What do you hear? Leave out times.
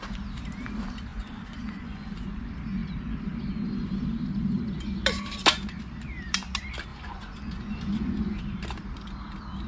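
Metal camping cookware being handled and packed away: scattered clinks and knocks of steel mugs and a flask.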